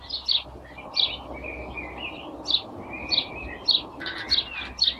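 Small songbirds chirping: repeated short high chirps, roughly two a second, with a lower warbling phrase about two seconds in and again near the end.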